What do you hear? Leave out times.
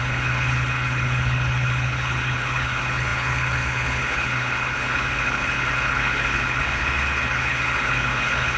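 Paramotor engine and propeller running steadily in level flight, a constant drone that holds the same pitch.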